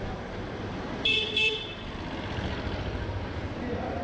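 A vehicle horn gives two short, high-pitched beeps about one and a half seconds in, over a steady hum of street and crowd noise.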